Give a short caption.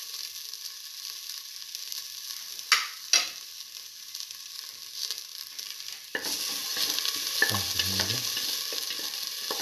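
Shallots and ginger sizzling in hot oil in a steel pan while a spoon stirs them, with frequent clicks and scrapes against the metal.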